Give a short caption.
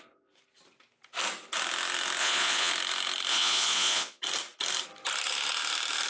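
A small cordless drill boring pilot holes through wooden 2x4 blocks. Its motor runs at full speed in long steady runs with short stops between them.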